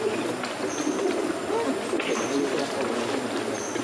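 Forest ambience with a dove cooing low and repeatedly, a short high chirp recurring about every second and a half, and a single sharp click a little after two seconds in.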